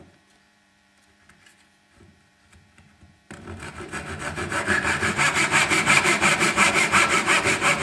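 Dovetail saw cutting into the end of a hardwood drawer front, marking out the socket walls of a lapped dovetail. After a few faint seconds the sawing starts suddenly, about three and a half seconds in, with quick, even strokes.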